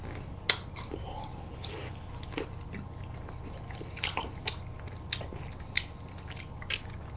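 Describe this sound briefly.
Close-up mouth sounds of people eating ice cream bars off sticks: scattered wet biting, sucking and chewing clicks.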